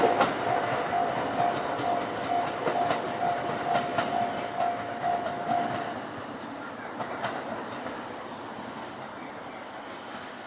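E501 series electric commuter train pulling out of a station, its wheels clacking over rail joints. A beep repeats about three times a second and stops about five and a half seconds in, after which the train's noise dies away as it draws off.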